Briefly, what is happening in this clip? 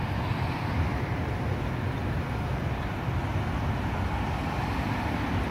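GVB 15G CAF Urbos tram running along the grassed track and moving away, mixed with steady road traffic noise.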